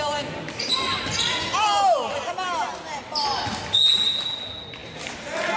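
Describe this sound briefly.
Voices calling out in a school gymnasium during a basketball game, with a basketball bouncing on the hardwood court. The sound carries the echo of the hall.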